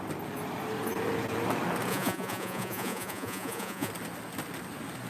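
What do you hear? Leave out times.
A motor vehicle passing close by.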